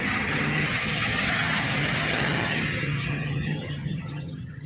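A van passing close on a wet road: its tyres hiss through the surface water over the low hum of its engine, loudest at first and dying away over the last second or so.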